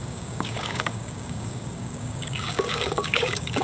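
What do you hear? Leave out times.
Thick blended chile marinade trickling and dripping from a glass blender jar into a plastic bowl, in irregular spatters.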